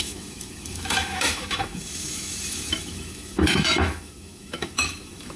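Ham and scrambled eggs sizzling faintly in a frying pan, while a spatula scrapes and knocks against the pan and a plate a few times as the food is dished up; the loudest knocks come about three and a half seconds in.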